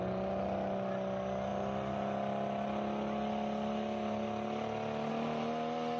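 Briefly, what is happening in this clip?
Diesel pickup truck engine under full load in a pull.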